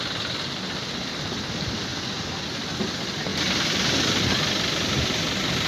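Police SUV's engine running close by as it drives slowly, under a steady rushing noise; the sound gets louder and hissier about three and a half seconds in.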